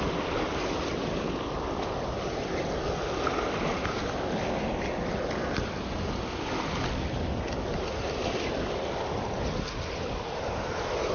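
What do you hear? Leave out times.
Steady rush of turbulent water pouring from a dam's open spillway gates and churning in the tailwater, with wind buffeting the microphone.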